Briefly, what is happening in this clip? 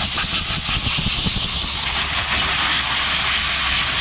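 Compressed-air blow gun giving a long, continuous hissing blast that swells and eases as the nozzle is moved, blowing loose dirt and rust off a tractor engine's valve cover and head before the cover is lifted off.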